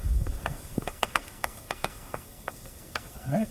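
Chalk on a blackboard as an equation is written: an irregular series of sharp clicks and taps, with a few low thumps at the start.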